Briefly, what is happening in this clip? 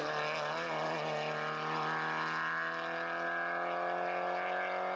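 Rally car engines at full throttle on a stage. One car accelerates hard, its engine pitch climbing and dropping back with each gear change.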